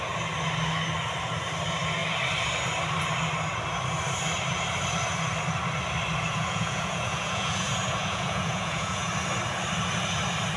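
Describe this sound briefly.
CFM56 jet engines of an Airbus A320-214 running on the runway: a steady rumble with a thin high whine, growing gradually louder.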